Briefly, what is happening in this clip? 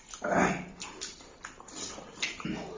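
Close-up mukbang eating sounds from two people eating rice and chicken with their hands: wet chewing and lip-smacking, with many short mouth clicks.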